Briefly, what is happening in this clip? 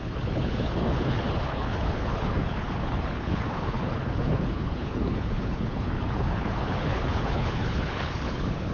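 Ocean surf.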